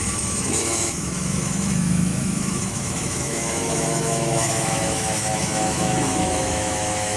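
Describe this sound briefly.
Homemade mini drill, a small DC motor with a chuck and bit, running with a steady whine while drilling a printed circuit board.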